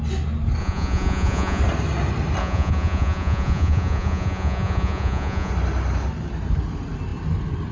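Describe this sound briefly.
Heavy diesel engines of a FAW 340 hp tipper truck and a Shantui SE340 excavator running throughout.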